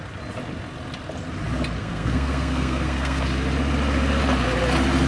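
Off-road 4x4's engine running, building up about two seconds in to a louder, steady high-rev drone that holds to the end.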